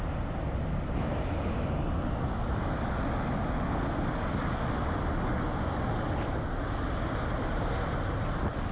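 Mount Bromo's active crater vent rumbling steadily as steam and gas pour out: a continuous roar like a jet engine starting up.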